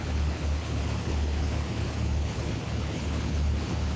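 Wind rumbling and gusting on the microphone aboard a moving canal tour boat, over a steady rushing noise of the boat's passage through the water.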